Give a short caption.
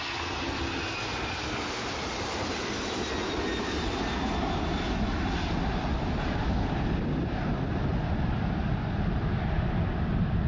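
Boeing 767-300's twin General Electric CF6 turbofans at takeoff thrust during the takeoff roll and climb-out: a high fan whine and jet noise that grow steadily louder as the airliner accelerates toward the listener.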